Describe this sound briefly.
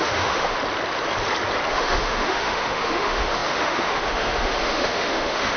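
Shallow mountain creek riffling over a cobble bed: a steady rush of running water.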